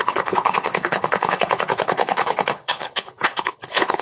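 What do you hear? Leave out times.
Spoon beating a mixture briskly in a bowl, clicking against the bowl's side. A few scattered taps come first.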